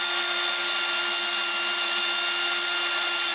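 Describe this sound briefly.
Handheld drill spinning a wire wheel brush against the steel yoke of a driveshaft: a steady motor whine over a scratchy hiss.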